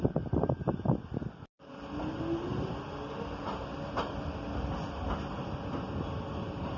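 Gusty wind buffeting the microphone, cut off suddenly under two seconds in. Then an NYC subway F train of R46 cars pulling out of an elevated station: a steady rumble with a rising motor whine as it picks up speed and a few clicks of wheels over rail joints.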